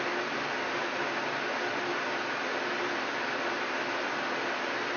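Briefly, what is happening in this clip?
Steady, even noise with a faint underlying hum, unchanging and with no distinct knocks or clicks.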